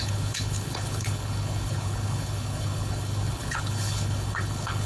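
A cat pawing at water in a small pet bowl: a quick run of taps and small splashes, then a few more near the end, over a steady low hum.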